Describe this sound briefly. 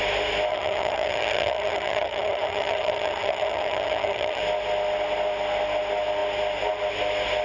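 Sonex light aircraft's Volkswagen-based engine and propeller droning steadily in cruise flight, with air rushing over the outside-mounted camera's microphone.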